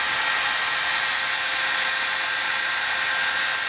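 A power tool running steadily in the workshop: a constant high hiss with a few steady whining tones, and a higher whine joining about halfway through.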